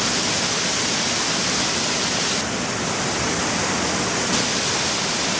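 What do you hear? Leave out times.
Steady, unbroken rushing of a waterfall pouring over rocks.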